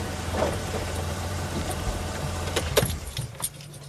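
A vehicle engine idling with a steady low hum, which cuts off about three seconds in, followed by a few light clicks.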